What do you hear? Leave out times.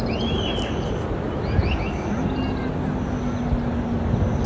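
Distant low rumble of a Boeing C-17 Globemaster III's four turbofan engines as it makes a banking turn, with small birds chirping.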